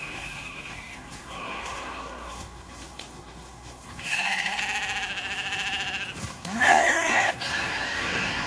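Zwartbles sheep bleating, several separate calls one after another; one long bleat lasts about two seconds, and the loudest, about six and a half seconds in, swoops up and down in pitch.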